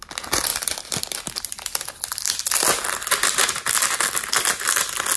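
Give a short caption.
A small clear plastic packet being handled, crinkling and rustling in two long stretches.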